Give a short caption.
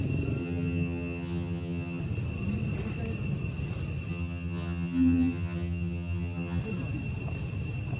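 Steady insect chorus: two even high tones hold throughout, over a low rumble.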